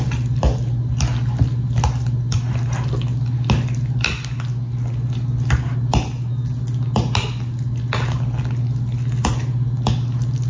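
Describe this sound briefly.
Metal fork mashing boiled potatoes in a glass bowl: soft squishing with irregular clicks and taps of the fork against the glass, over a steady low hum.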